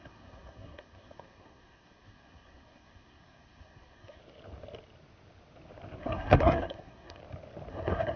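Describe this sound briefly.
Muffled underwater rushing of moving water around a submerged camera, with scattered knocks and clicks.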